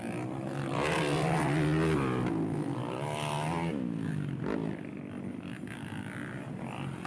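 Underbone motocross bike's small single-cylinder four-stroke engine revving hard, its pitch climbing and dropping through throttle and gear changes. It is loudest around one to two seconds in, and rises again about three seconds in.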